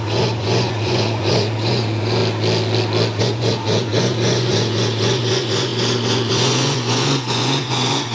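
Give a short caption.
John Deere 4440's turbocharged six-cylinder diesel pulling hard against a weight-transfer sled.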